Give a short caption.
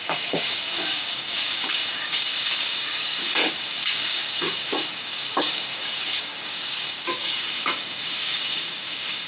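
Ponnaganti greens sizzling in oil while a wooden spatula stirs them, knocking and scraping against the pan. There are about nine sharp knocks.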